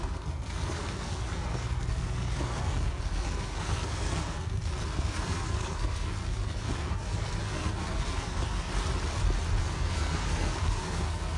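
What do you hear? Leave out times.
Downburst rain and wind on a moving car, heard from inside the cabin: a steady, dense hiss of rain on the roof and windscreen over a deep low rumble.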